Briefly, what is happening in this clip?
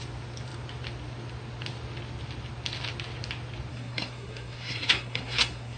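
Plastic soda bottle being handled and its screw cap twisted back on: scattered small plastic crackles and clicks.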